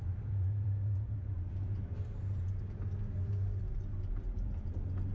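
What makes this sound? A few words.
wheel loader engine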